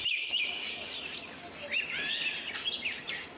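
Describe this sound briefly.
Small hand trowel scraping and patting sand in long runs of quick, rapid strokes, with birds chirping throughout.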